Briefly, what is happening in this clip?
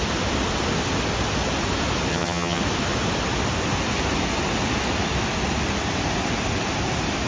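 Mooney Falls' waterfall, a steady rushing hiss of falling water.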